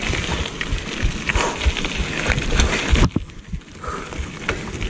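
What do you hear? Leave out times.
Wind buffeting the microphone over the rumble and rattle of a mountain bike riding a rough dirt trail, with scattered clicks.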